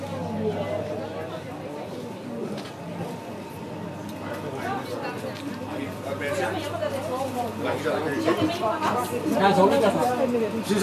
De Panne, Belgique - Local market
On a sunny saturday morning, the local market of De Panne. The sellers speak three languages : dutch, french and a local dialect called west-vlaams.